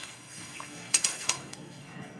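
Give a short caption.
A metal spatula scrapes around a cooking pan and knocks sharply against it a few times while stirring freshly added potato chunks into chicken curry.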